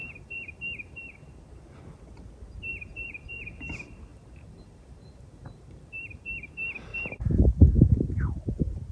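A small songbird singing faintly: three short phrases, each of four quick whistled notes that slur downward, a few seconds apart. Near the end a louder low rumble of noise on the microphone comes in.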